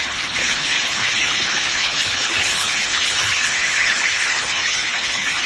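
Yogurt-marinated chicken pieces frying in hot oil in a nonstick wok, a steady sizzling hiss.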